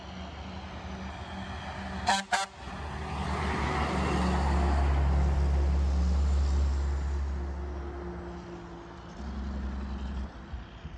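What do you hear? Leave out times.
Diesel dump trucks passing on a road.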